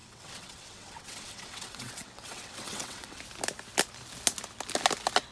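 Footsteps pushing through dense undergrowth, with twigs snapping and leaves rustling; the snaps come quicker and louder over the last few seconds.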